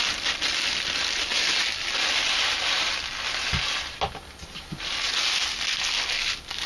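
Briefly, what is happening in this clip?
Thin plastic packaging crinkling and rustling as a power tool is unwrapped by hand.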